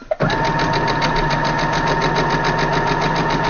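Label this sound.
sewing machine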